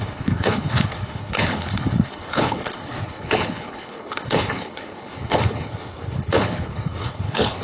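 Bellota axe chopping a fallen pine log on the ground: eight evenly spaced strokes, about one a second, each a sharp blow of the blade into the wood.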